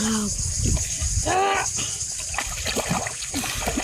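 Muddy pond water sloshing and splashing as hands grope inside a bamboo polo fish trap in shallow water. A short, loud pitched call cuts in about one and a half seconds in.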